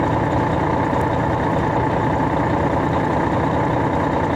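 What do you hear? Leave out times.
Detroit Diesel Series 60 inline-six diesel of an MCI D4000 coach heard from the rear of the cabin, running under way with road noise and rattles.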